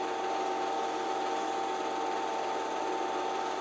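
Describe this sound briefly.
Home-movie film projector running steadily: a constant mechanical whir from its motor and film transport, with a steady high-pitched hum running through it.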